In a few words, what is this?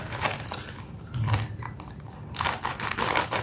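plastic bag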